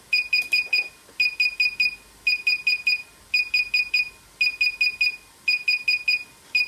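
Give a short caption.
DJI Inspire 1 remote controller beeping while its firmware installs.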